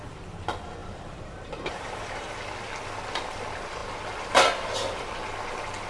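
Thick mutton curry simmering in a pan, a steady bubbling hiss that gets a little louder about one and a half seconds in. There are a few light clicks, and a louder short clatter a little past halfway.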